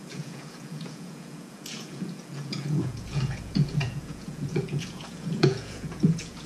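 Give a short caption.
Noodles being slurped from a bowl of noodle soup with chopsticks.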